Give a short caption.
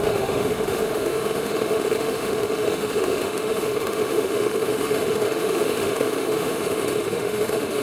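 Shielded metal arc (stick) welding with an E6010 electrode, run at about 75 amps on an ESAB Renegade: a continuous crackling arc as the root pass is laid into 4-inch schedule 40 steel pipe.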